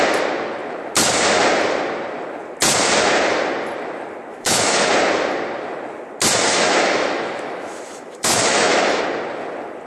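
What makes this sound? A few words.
rifle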